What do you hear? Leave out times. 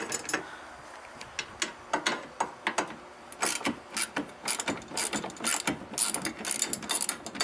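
Ratchet socket wrench clicking in quick runs as it loosens the mounting bolts of a kayak rod-holder T-bar.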